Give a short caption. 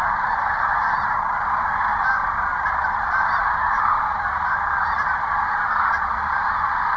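A large flock of sandhill cranes calling all at once, a dense, steady chorus with no breaks.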